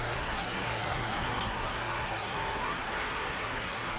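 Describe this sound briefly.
Boeing 767-300F freighter's twin turbofan engines running at taxi power, a steady, even rushing noise.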